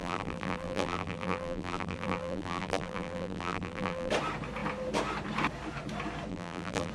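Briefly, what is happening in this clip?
HP OfficeJet Pro 8135e inkjet printer printing its printhead alignment page: the print mechanism runs with a steady hum and a rapid run of clicks.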